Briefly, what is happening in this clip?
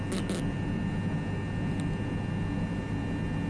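Steady low hum indoors behind a window.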